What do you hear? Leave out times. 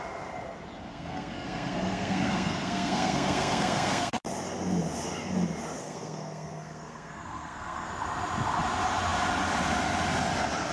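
A Class 180 diesel multiple unit passing through the platform.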